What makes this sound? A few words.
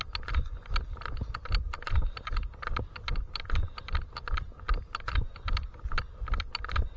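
footsteps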